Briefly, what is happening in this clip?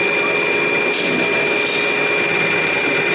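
Vertical milling machine cutting a keyway into an electric motor shaft with an end mill: a steady machine whine with a strong high tone.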